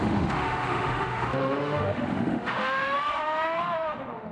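Lamborghini Aventador SVJ's V12 engine revving hard as the car pulls away. The pitch climbs from about two and a half seconds in and then drops, and the sound fades out near the end.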